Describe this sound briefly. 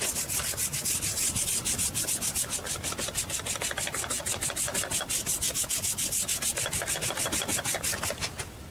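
Paintbrush bristles scrubbing stain onto a wooden board.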